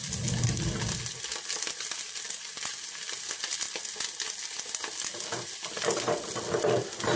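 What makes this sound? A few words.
frying fish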